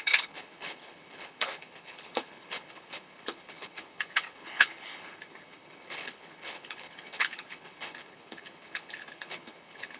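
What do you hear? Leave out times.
Irregular small clicks and taps of hand disassembly: a screwdriver working screws out of a cordless screwdriver's plastic housing, with plastic parts and small tools handled and set down on a hard table.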